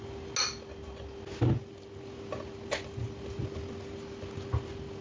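A metal spoon clinking against ceramic a few times, the loudest knock about one and a half seconds in, followed by a few softer taps.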